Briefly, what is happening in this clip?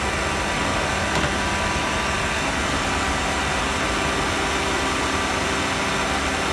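Roomba robot vacuum running: a steady motor hum with a few steady tones over it, picked up by a phone riding on top of the robot.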